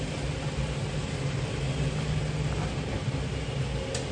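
Hot oil sizzling steadily around gulgule (jaggery and wheat-flour fritters) as they deep-fry in the pan, over a steady low hum, with a light click about four seconds in.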